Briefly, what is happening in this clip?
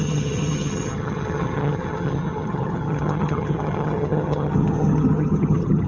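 Scuba diver breathing through a regulator underwater: a short hiss on each inhale.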